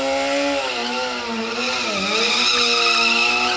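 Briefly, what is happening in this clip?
Suzuki GSX-R 600 sportbike's inline-four engine held at high revs, rising and falling, while its rear tyre spins and squeals through a circling burnout.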